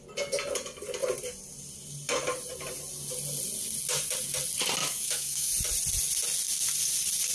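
Thinly sliced onion going into hot oil in a small frying pan: sizzling that grows steadily louder, with a few sharp clicks and a low knock.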